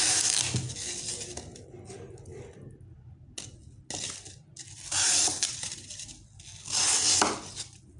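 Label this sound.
floral foam cutting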